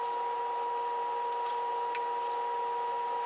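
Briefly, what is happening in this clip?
A steady hum of two pitches, one an octave above the other, with faint scattered clicks and taps.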